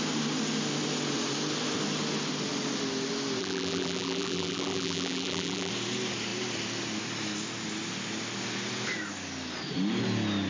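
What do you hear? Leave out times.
Light super stock turbocharged diesel pulling tractor running flat out under load, with a high turbo whistle.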